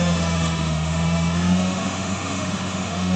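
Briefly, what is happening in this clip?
Kubota combine harvester's diesel engine running steadily under load while it cuts and threshes rice.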